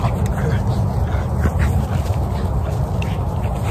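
An American Bully making short, noisy breathing and vocal sounds as it chases a flirt pole lure, over a constant low rumble.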